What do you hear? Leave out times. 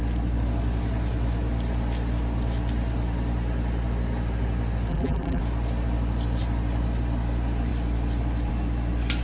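A glue brush stroking and dabbing fish-bladder and sinew glue onto the wooden back of an Osage orange bow, sizing it before sinew is laid: a scatter of faint, wet little clicks and ticks. Under it runs a steady low hum.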